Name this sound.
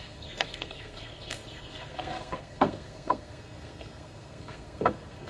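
drill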